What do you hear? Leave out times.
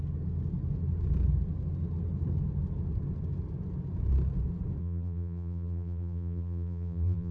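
Steady low road and engine rumble heard inside a small car cruising on a rain-wet highway, with a few brief low swells.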